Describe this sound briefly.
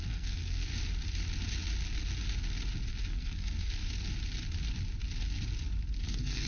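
Heavy rain hissing on a car's roof and windscreen, heard from inside the moving car, over a steady low rumble of engine and tyres on the wet road.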